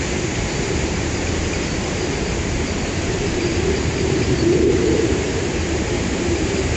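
Steady outdoor background noise with faint insect chirping, swelling briefly about four and a half seconds in.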